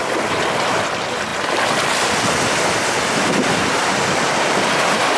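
Steady rushing of wind and sea waves, with wind buffeting the microphone and a small knock about two-thirds of the way through.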